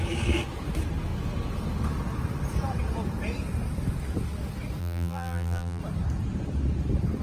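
Rumble of wind buffeting a microphone carried on a moving bike, with brief indistinct voices near the start and again about two-thirds of the way in.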